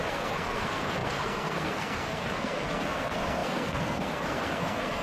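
Shallow rocky stream running steadily, with dogs splashing as they wade and play in the water.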